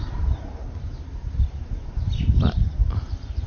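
Wind buffeting the microphone outdoors: an uneven low rumble that rises and falls, with a faint natural background.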